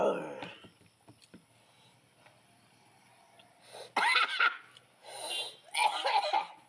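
A man laughing loudly without words, in short bursts: once near the start, then several more from about three and a half seconds in. In between there are only faint small clicks of eating with the hands.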